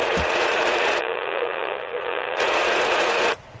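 CB radio speaker hissing with loud static while another station transmits, a voice barely showing under the noise. It fits what the operator later calls a strong carrier with next to no audio. The hiss cuts off suddenly about three and a half seconds in as the transmission ends.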